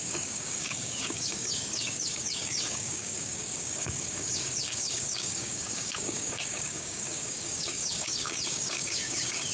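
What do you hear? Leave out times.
Close-up eating sounds: wet chewing and lip-smacking clicks in quick clusters.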